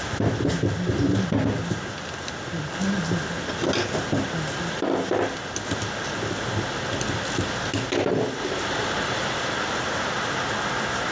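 Metal clinks and knocks of car starter motor parts and a socket wrench being handled on a workbench, in several short scattered clusters over a steady background hiss.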